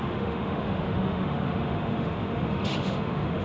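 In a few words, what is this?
pigeon wings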